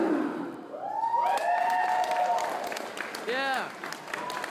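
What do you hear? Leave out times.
A last shouted call from the kapa haka group falling away as the piece ends.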